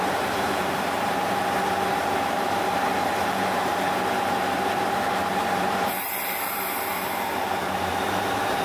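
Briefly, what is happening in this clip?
Diesel engine of a JR Central HC85 hybrid diesel-electric train running at a platform, with steady whining tones.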